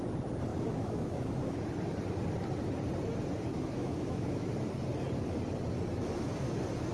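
Steady low rushing roar of large air-cooler fans mixed with general exhibition-hall noise, even throughout with no distinct events.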